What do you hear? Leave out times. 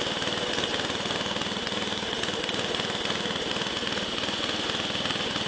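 1967 Montgomery Ward Squire 10 garden tractor's engine running steadily as the tractor is driven, heard close up from the seat.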